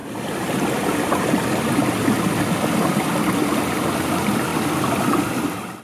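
A steady, even rushing noise, like running water, that fades in just after the start and fades out at the end.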